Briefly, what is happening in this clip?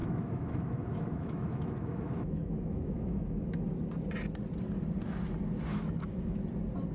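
Steady engine and air drone inside an airliner's passenger cabin, even and unbroken, with a few faint clicks or rustles over it.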